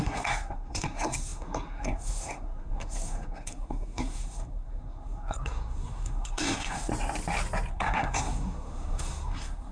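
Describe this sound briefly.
Adjustable wrench clinking and knocking against the metal body of a lever mixer tap while the large nut holding its spindle is worked loose, with irregular metallic clicks and handling noise.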